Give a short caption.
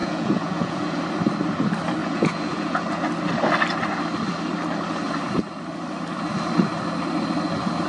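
Diesel engines of a Shantui crawler bulldozer and a dump truck running steadily, with scattered knocks and clatter of rock being pushed and tipped.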